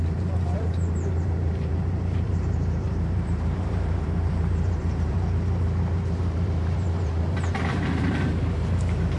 berlin wall route, plaueninsel ferry in the afternoon, 30/08/09